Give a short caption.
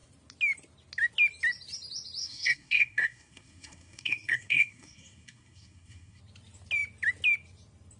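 Prenjak coki calling: sharp, high chirps in quick runs of three to a dozen notes.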